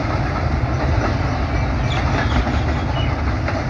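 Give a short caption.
Train running along the track: a steady rumble with scattered clicks of wheels over rail joints.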